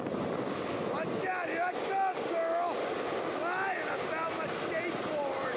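Skateboard wheels rolling on pavement, a steady rough rumble with wind buffeting the phone microphone. Over the middle, several short gliding, whistle-like tones come and go.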